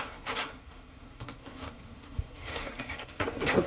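Hands handling a stack of paper baseball cards: light, scattered scratchy sliding and tapping of card stock, busier near the end as the stack is gathered up.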